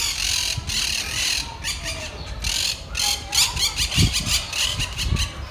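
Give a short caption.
Monk parakeets squawking.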